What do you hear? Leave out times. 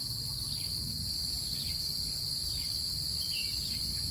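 Steady high-pitched insect chorus with a regular faint pulsing, with scattered short bird chirps over a low wind rumble.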